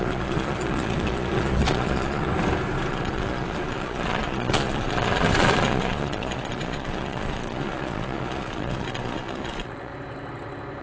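Diesel truck engine of an M142 HIMARS running steadily, heard from inside the cab, with a few sharp clicks and a brief louder rush of noise about five and a half seconds in.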